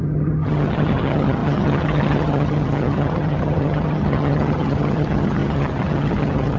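Steady low drone of a propeller aircraft's piston engines. About half a second in it cuts to a steady, hissing roar of B-29 Superfortress Wright R-3350 radial engines and propellers running, with smoke streaming from the nacelles.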